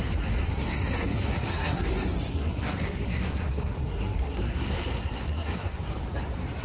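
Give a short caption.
Union Pacific train rolling past, a steady rumble of wheels on rail that holds unchanged throughout.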